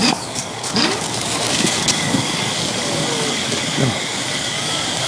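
Cheetah-run lure line being pulled fast across the grass by its motor, giving a steady high hiss-like whine. It starts after a sharp click about one and a half seconds in, with a few short sounds before that.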